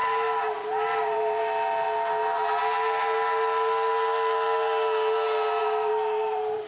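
Steam whistle sounding a chord of several tones at once, typical of a multi-chime whistle. It dips briefly about half a second in, then holds one long blast of about six seconds before stopping, followed by a faint short higher toot near the end.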